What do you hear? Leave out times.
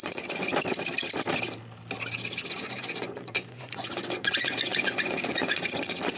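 Hand file rasping back and forth across the notched edge of a metal bar clamped in a bench vise, smoothing the rough edge left where the notch was broken out.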